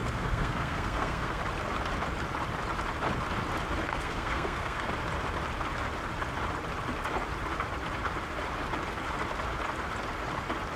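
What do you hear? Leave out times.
Steady rain with gentle, low rolling thunder.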